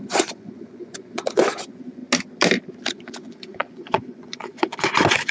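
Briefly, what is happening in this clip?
Hands opening sealed cardboard card boxes and handling foil-wrapped card packs.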